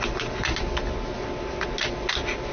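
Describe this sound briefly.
About a dozen light, irregular clicks and taps from hands working the record player's turntable platter and its centre spindle with the 45 record ring.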